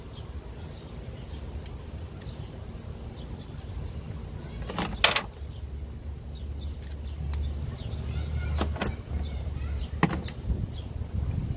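Metallic clinks and knocks of tools and parts being handled under the hood during a spark plug change, the loudest about five seconds in and more near the end, over a steady low rumble.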